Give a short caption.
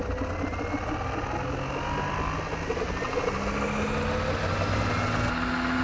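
Roban Superscale AS350 RC helicopter spooling up.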